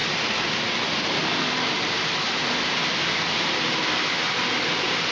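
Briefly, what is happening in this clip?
N-scale model trains running on the layout's track: a steady, even rushing noise of small wheels rolling on rail, with a faint hum underneath.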